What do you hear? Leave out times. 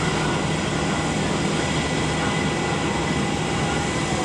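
Jet airliner engines running at idle: a steady rushing noise with a constant high whine.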